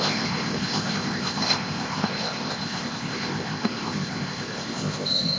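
Steady low rumble of outdoor background noise, with faint ticks and one brief high squeak about five seconds in.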